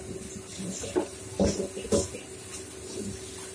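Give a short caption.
Kitchen sounds over a steady hum: scattered clinks and knocks of pots and dishes.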